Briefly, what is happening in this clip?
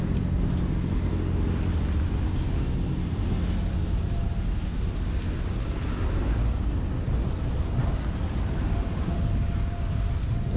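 Steady rumble of wind and road noise on a GoPro's microphone while cycling.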